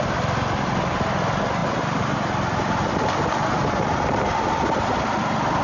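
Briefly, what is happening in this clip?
Small engine of a motorized rail skate (a light trolley on railway tracks) running steadily as it travels along the rails.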